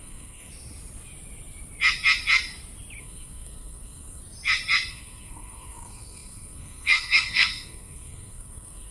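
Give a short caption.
Ratchet-tailed treepie calling.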